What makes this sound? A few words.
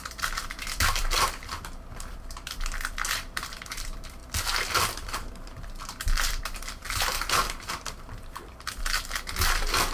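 card packs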